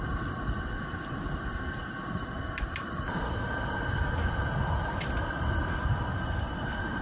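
Steady hiss and low rumble of a gas camp stove burning, with a few light clicks of cookware being handled and one sharp tap about four and a half seconds in.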